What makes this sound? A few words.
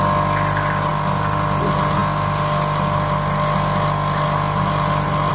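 espresso machine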